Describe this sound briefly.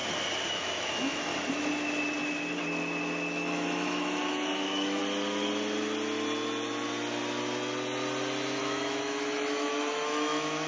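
Triumph Daytona 675 three-cylinder engine running hard on a rolling-road dyno.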